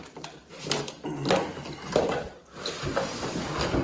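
Cardboard box and plastic vacuum parts rustling, scraping and knocking as a new upright vacuum cleaner and its hose are pulled out of the box, in uneven bursts.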